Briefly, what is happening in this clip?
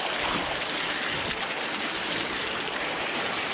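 Mountain stream running over rocks and small cascades: a steady rushing of water.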